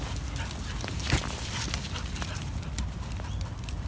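Scattered crunching footsteps on sandy gravel, with one slightly louder step about a second in, over a steady low rumble.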